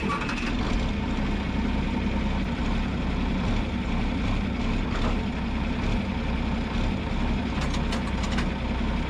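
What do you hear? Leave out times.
Tractor engine running steadily at idle.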